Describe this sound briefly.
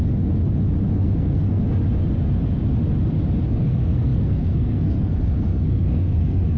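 Car wash air-dryer blowers running, a loud steady rushing drone of air blasting over the vehicle, heard from inside the car's cabin.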